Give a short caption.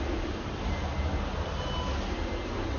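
KONE MonoSpace machine-room-less traction elevator car travelling between floors, a steady rumble and hum of the ride.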